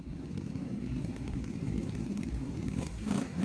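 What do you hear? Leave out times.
A large scale-model warbird's engine being started.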